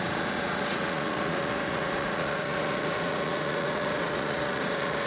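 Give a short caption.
A stopped R46 subway train humming steadily at the platform, with several steady tones from its running equipment.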